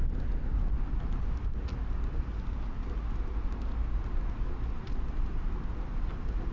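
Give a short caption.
Outdoor city ambience on a walk, dominated by a steady, heavy low rumble, with a few faint clicks.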